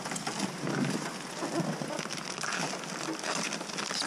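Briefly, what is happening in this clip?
Plastic wrapping and bubble wrap on a new kayak crinkling and rustling as it is handled, in uneven crackles.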